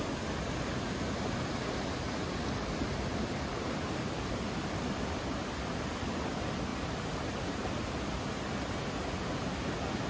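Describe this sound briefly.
Mountain stream rushing over rocks and small waterfalls.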